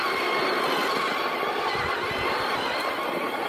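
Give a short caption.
Electric RC car being driven, its motor whine rising and falling with the throttle and swelling in several bursts.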